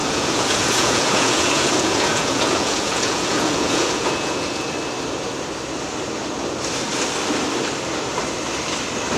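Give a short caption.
Liebherr R 980 demolition excavator breaking down a concrete building: continuous grinding, crunching and scraping of concrete and steel debris.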